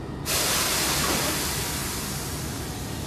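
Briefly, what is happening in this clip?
Keihan 8000 series electric train venting compressed air.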